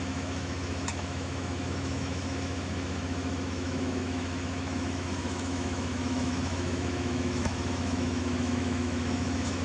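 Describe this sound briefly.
A steady low machine hum.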